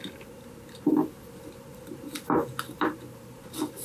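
Hand-handling sounds of paracord being fed on a wire through the holes of wooden nunchaku sections: quiet rubbing with a few short clicks and knocks, the sharpest about two and a half seconds in and another half a second later.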